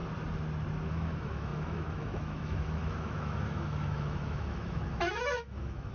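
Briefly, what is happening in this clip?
A bus engine and its road noise, heard from inside the bus as it drives a rough dirt mountain road: a steady low drone.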